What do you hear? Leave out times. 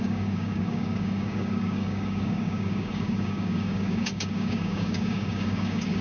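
Tractor engine running steadily, heard from inside its cab, with a combine harvesting corn close alongside.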